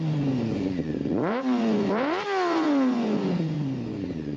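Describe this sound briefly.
Honda NR750's oval-piston V4 engine running steadily at high revs at high speed.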